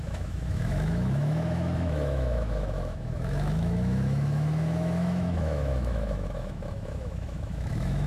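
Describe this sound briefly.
Off-road buggy's engine revving up and falling back again and again under load as it crawls up a muddy gully.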